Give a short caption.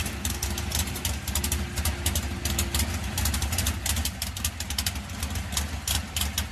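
A 410 cubic inch sprint car V8 running at an uneven idle during an engine check.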